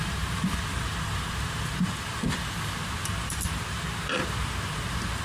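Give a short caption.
Scattered small clicks and taps of hands handling a cordless drill's plastic gearbox housing and a screwdriver at its chuck screw.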